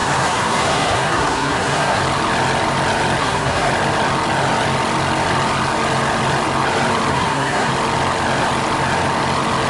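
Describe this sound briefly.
Twin 425-horsepower Mercury inboard engines of an offshore race boat running hard. The engines make a steady, unbroken drone that neither rises nor falls.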